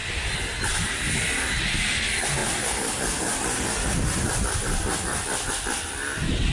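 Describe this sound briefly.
City street ambience.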